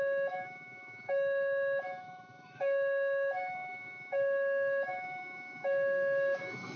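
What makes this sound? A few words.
level crossing alarm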